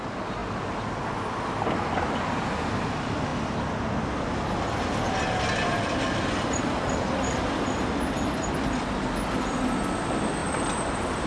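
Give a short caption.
Sarajevo tram running along its line, its motor hum rising in steps as it picks up speed, over the steady noise of the wheels on the rails.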